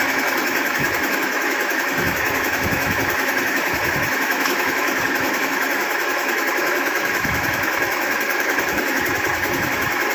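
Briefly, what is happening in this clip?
Singer Simple electric sewing machine running steadily, stitching an embroidery design on cloth held in a hoop that is guided by hand.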